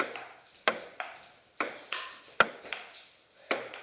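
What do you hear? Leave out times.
Table tennis rally.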